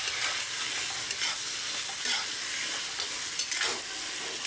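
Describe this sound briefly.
Eggplant and oyster sauce sizzling steadily in a stainless steel wok while a metal spatula stirs them, scraping and clicking against the pan many times throughout.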